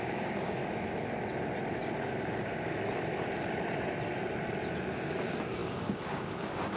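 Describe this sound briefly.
Small outboard motor running steadily as the boat moves along.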